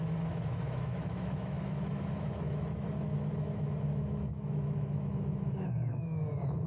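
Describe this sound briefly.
An 80-size model jet turbine on an RC car, accelerating hard down a runway.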